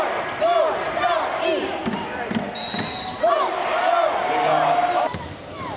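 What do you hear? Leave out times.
Live basketball game sound on a hardwood court: many short sneaker squeaks one after another as players cut and stop, with the ball bouncing and voices in the arena.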